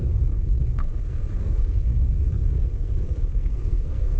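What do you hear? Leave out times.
Wind buffeting an action camera's microphone over open water: a loud, steady low rumble.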